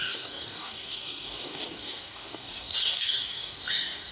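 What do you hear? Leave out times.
Woodpecker nestling calling from inside its tree nest hole.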